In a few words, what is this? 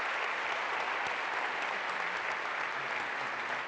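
applause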